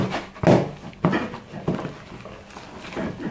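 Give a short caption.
Gloved hands kneading and squeezing raw ground pork mixed with shredded cabbage and rice in a plastic bowl: irregular wet squishes.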